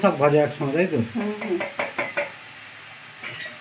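Chopped spinach sizzling in a hot wok as a metal spatula stirs it, with a steady frying hiss. A voice talks over the first half, and the sizzle carries on alone after that.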